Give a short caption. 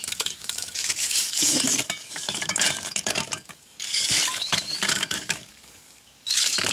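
Lumps of charcoal clinking and clattering as they are handled and tipped into a clay stove.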